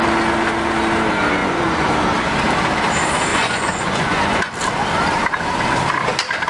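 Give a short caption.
Truck-mounted core drilling rig running steadily.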